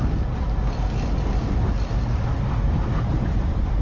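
Steady low rumble of a sportfishing boat running slowly at sea: engine noise and wind, with water washing along the hull.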